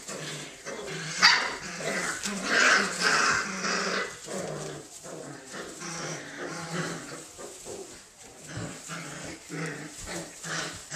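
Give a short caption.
A litter of puppies play-fighting, with a run of short growls, yips and barks.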